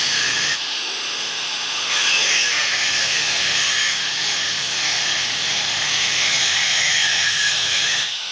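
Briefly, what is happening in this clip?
Corded handheld power tool cutting into the rusted steel base of a wooden 4x4 porch post: a steady cutting hiss over the motor, whose pitch sags and recovers several times as the tool bites into the metal and eases off.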